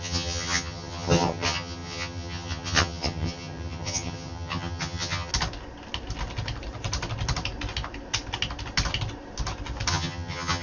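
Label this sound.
printer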